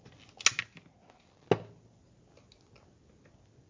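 Armorer Works Wind Velocity HX2401 airsoft pistol dry-firing as a trigger pull gauge draws its trigger: a sharp double click about two-thirds of a second in, then another click about a second later, with faint handling ticks after.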